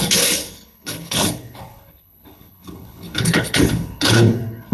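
Small metal hardware clinking and clattering against a sheet-metal license plate box as bolts capped with valve stem caps are fitted through it: a few short knocks with brief metallic ringing near the start, and another cluster around three and a half seconds in.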